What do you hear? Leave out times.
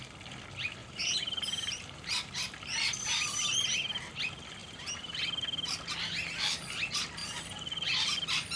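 A flock of noisy miners and rainbow lorikeets calling: many sharp chirps and squawks.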